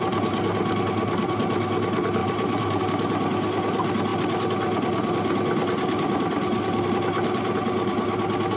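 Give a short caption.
Husqvarna Viking Epic 95Q computerized sewing machine starting with a few clicks.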